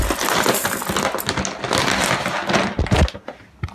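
Dry uncooked rice pouring into a pot, a dense rattling patter of grains. It ends with a single knock about three seconds in.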